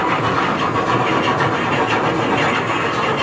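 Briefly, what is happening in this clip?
H0 model steam locomotives 35 1039 and 50 4014 running on the layout: a steady running noise with hiss and fast chuffing.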